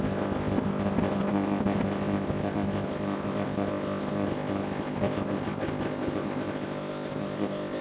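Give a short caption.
Electric motor and propeller of an FPV model plane in flight.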